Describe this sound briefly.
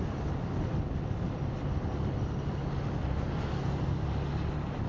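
Motorcycle engine running steadily under way, with wind and road noise.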